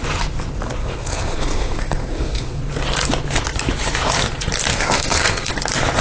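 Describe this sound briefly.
Fast-food paper wrapping crinkling and rustling as it is handled.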